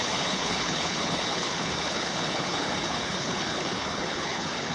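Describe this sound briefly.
Creek water rushing over small rock ledges and cascades, a steady hiss that gradually grows a little fainter.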